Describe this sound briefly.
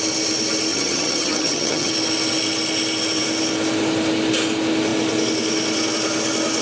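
Small bandsaw switched on.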